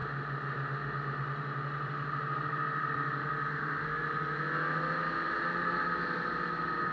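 Ski-Doo snowmobile engine and track running at a steady trail-riding speed, the engine note easing slightly about four and a half seconds in and then picking back up.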